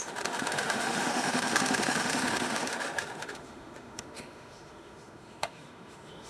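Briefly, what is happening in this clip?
Singer 99K electric sewing machine running at speed, stitching through fabric.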